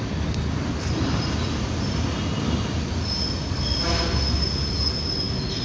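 Low rumble of a passing vehicle, with a long, steady high-pitched squeal that starts about three seconds in.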